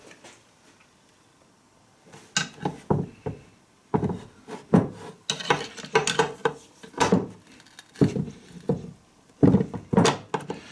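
Metal knocks and clatter from a ride-on mower's transaxle being worked on as a stuck gear is freed: a quick, irregular series of sharp knocks that starts about two and a half seconds in and keeps going.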